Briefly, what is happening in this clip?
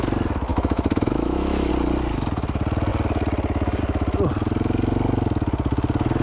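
Enduro dirt bike engine being ridden off-road, its pitch rising and falling again and again as the throttle is opened and closed on a wooded trail.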